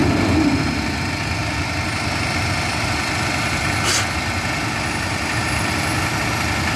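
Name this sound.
garbage truck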